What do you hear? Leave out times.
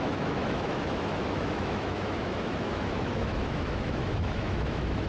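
A large waterfall pouring, a steady even rush of falling water.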